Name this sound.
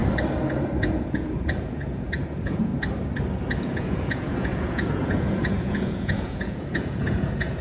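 car interior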